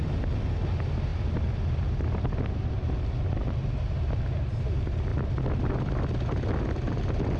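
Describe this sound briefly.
Motorcycle riding along steadily: wind buffeting the handlebar-mounted action camera's microphone over the drone of a 1994 Kawasaki Vulcan 500's parallel-twin engine.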